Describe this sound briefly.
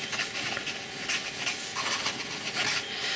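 Steel nib of a Jinhao 992 fountain pen scratching faintly across Rhodia paper in quick handwriting strokes.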